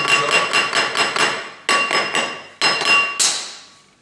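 A one-piece glass wine glass knocked hard and repeatedly against a bar counter in quick runs of about five knocks a second, with short pauses, the glass ringing after each knock. It is a strength test: the one-piece glass takes the blows without breaking.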